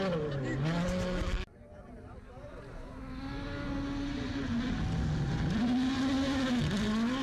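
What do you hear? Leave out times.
World Rally Championship cars' turbocharged four-cylinder engines at high revs, pitch rising and dropping repeatedly with gear changes and throttle lifts as the cars race past one after another.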